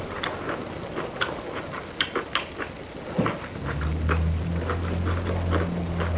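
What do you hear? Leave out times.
Close-up chewing of stir-fried cabbage.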